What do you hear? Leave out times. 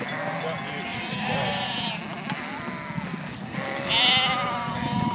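A large flock of ewes and lambs bleating, many calls overlapping, as the flock is driven through a chute.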